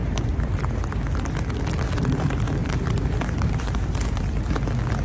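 Wind buffeting the microphone in a steady low rumble, with many irregular light ticks of raindrops.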